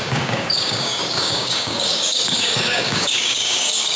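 A basketball being dribbled and players' sneakers thudding and squeaking on a hardwood gym floor during a fast break, a series of short thuds with a few sharp high squeaks.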